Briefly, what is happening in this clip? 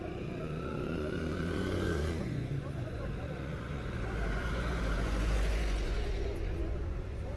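Roadside traffic with voices in the background.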